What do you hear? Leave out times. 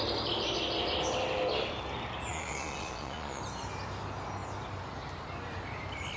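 Small songbirds chirping and singing on and off in the surrounding trees over a steady low background hum.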